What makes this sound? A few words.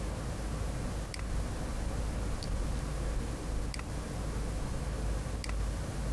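clicks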